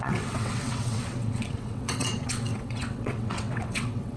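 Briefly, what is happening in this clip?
Chopsticks and a spoon clicking and scraping against bowls, including a large stainless steel mixing bowl, with chewing of bibimbap. The clicks are scattered.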